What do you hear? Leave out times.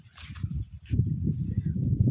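Wind buffeting a phone microphone with a loud, uneven rumble, mixed with the rustle and crackle of leafy chickpea plants being pulled up by hand from dry soil.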